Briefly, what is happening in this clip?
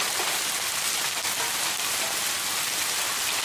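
Steady rain falling, an even high hiss of many drops with a few single louder drop ticks scattered through, two standing out.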